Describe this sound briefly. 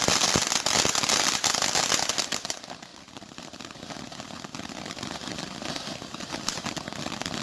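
Peacock Palette fan-shaped fireworks fountain burning: a steady hiss of spraying sparks thick with crackling.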